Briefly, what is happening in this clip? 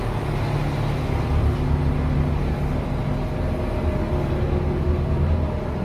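Diesel engine of an RA2 railcar idling at standstill, heard inside the passenger saloon as a steady low hum that slowly swells and eases.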